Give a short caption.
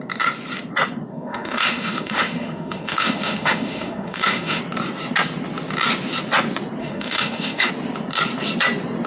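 A knife chopping chillies on a cutting board.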